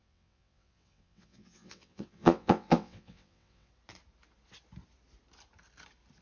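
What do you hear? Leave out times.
Trading cards and rigid plastic toploader card holders being handled on a desk mat: light scrapes and scattered taps of card and plastic.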